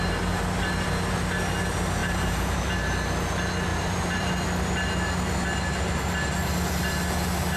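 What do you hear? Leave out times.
MARC commuter train's steel-wheeled passenger coaches rolling around a curve.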